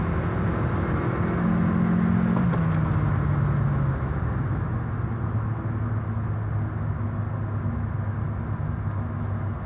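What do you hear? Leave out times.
Honda R18 1.8-litre four-cylinder engine, heard from inside the cabin, pulling hard through the gears.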